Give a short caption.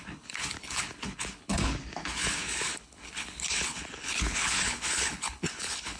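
Kitchen poultry shears snipping through raw chicken, with scattered clicks and rustles of the blades and the handling of the meat.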